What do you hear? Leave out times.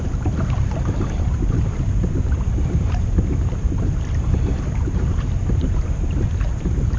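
Steady low outdoor noise from a fishing kayak on calm water, wind on the microphone with faint water movement around the hull, and a few light knocks spread through it.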